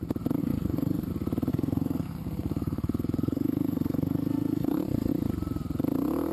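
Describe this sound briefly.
Dirt bike engine running under way on a rough gravel trail, its pitch rising and falling with throttle and gear changes. A few short knocks from the bumpy ground come through.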